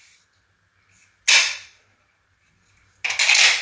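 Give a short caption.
Steel clacks of an İstanbul Silah Impala Plus semi-automatic shotgun's action being worked, the bolt run back and let snap shut.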